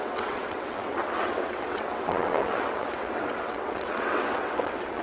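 Figure skate blades hissing and scraping on rink ice as a skater glides backward with side-to-side hip wiggles. The noise swells and eases a few times with the strokes.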